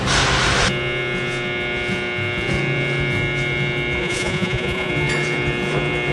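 A short rustling hiss, then about a second in a steady electrical hum with many overtones switches on and holds.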